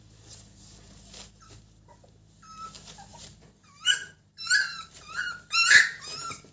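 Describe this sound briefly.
Month-old American Bully puppies scuffling on a crate pad.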